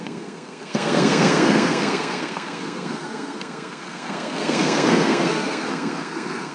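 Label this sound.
ocean waves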